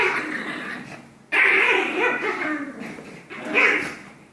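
Two Pomeranians barking and growling at each other as they play-fight, in three bursts with short pauses between.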